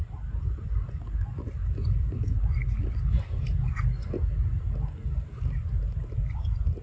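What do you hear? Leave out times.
A macaque eating ripe mango: scattered small wet clicks and smacks of chewing over a steady low rumble.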